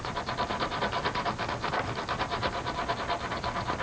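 Coarse sandpaper wrapped around a wooden paddle, rubbed by hand over surface rust on a car's steel body panel in quick back-and-forth strokes, several a second. It is scrubbing the rust off as the first step of a rust repair.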